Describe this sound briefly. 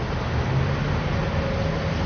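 Outdoor street ambience.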